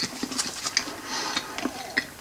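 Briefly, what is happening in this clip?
Someone chewing a mouthful of crusty baguette and creamy meat salad close to the microphone, with soft, irregular crunches and mouth sounds.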